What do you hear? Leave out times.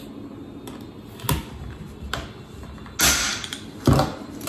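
Hand pop-rivet tool being squeezed to rivet pouch-cell tabs to a connector board.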